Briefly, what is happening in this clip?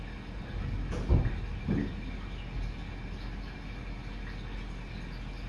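Steady room hiss with a faint high whine.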